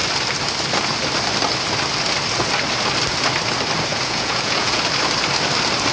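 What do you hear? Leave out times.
Heavy downpour of rain mixed with hail, a dense, steady hiss of countless drops and hailstones striking roof tiles, a balcony floor and the street.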